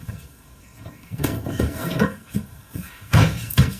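Kitchen items being handled and set down on a countertop, with one sharp knock a little over three seconds in and a lighter one just after.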